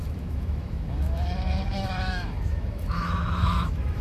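Domestic goose calling twice over a steady low rumble: a drawn-out, gently wavering call in the middle, then a louder, harsher, buzzy honk near the end.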